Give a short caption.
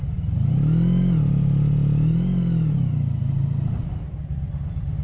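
Honda VF1000R's 1000 cc V4 engine, running on VF1000F-model carburetors with 145 main jets, ridden at low speed with the throttle opened and closed several times, the pitch rising and falling with each opening.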